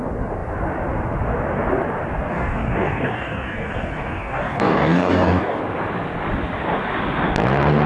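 A-10 Warthog's turbofan engines roar steadily as it flies low past. About five seconds in, its 30 mm GAU-8 Gatling gun fires a burst of just under a second, heard as a deep buzz. A second burst starts near the end.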